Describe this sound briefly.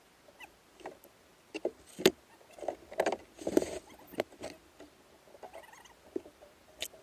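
Irregular knocks, clicks and rattles of a landing net and fishing tackle being handled in a kayak as a smallmouth bass is taken out of the net.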